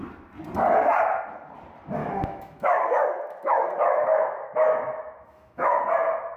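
Dachshunds barking during rough play: about six sharp barks, roughly one a second.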